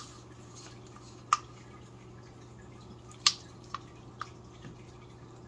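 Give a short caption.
Scattered small clicks and taps of a plastic mixing cup and silicone resin molds being handled with gloved hands during a resin pour, with a faint low hum behind them.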